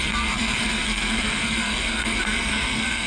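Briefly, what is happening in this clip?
Glider's audio variometer beeping, its pitch slowly rising and falling with the changing climb rate, over a steady rush of air in the cockpit.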